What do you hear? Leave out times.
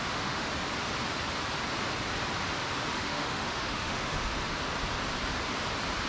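Mountain river rushing: a steady, unbroken noise of fast-flowing water.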